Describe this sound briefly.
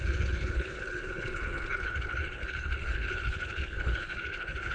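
Drift trike rolling fast downhill on asphalt.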